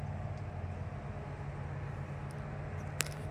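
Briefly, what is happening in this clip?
An engine or motor running steadily with a low hum.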